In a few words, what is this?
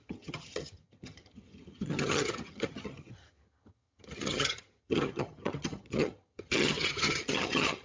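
toy bricks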